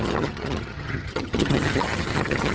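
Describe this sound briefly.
Zero 10X electric scooter riding over a rough dark gravel trail: tyres crunching on loose stones and the scooter rattling.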